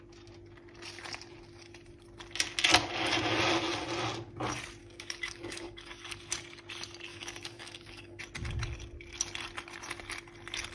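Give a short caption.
Handling of 3D-printed articulated plastic figures on a textured spring-steel build plate: irregular clicks, rattles and scrapes as the jointed segments flex and knock together and slide over the sheet, with a few louder clacks. A faint steady hum runs underneath.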